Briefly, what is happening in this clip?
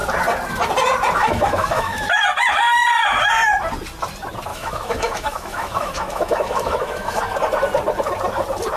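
Flock of Golden Phoenix bantam chickens clucking and chattering.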